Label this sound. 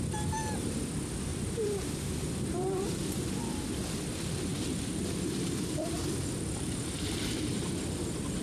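macaque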